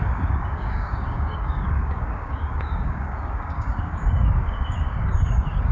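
Birds chirping briefly now and then over a steady low rumble and hiss of outdoor background noise.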